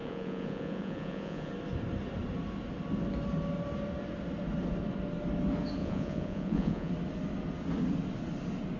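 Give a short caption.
Seoul subway train running, heard from inside the car.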